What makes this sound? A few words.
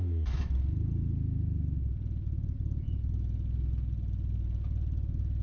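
car engine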